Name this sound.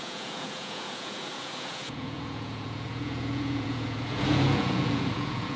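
car engine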